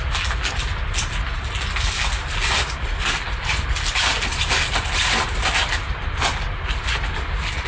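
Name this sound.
foil wrapper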